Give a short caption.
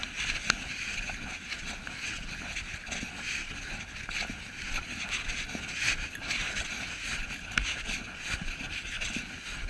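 Walking noise from a camera carried on a forest hike: irregular footsteps and rubbing and knocking of the camera against the canvas panel beside it, over a steady hiss of wind on the microphone.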